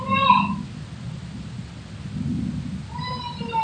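Two faint high-pitched animal cries in a near-silent room: a short one that rises and falls about half a second in, and a longer one that slowly falls in pitch near the end.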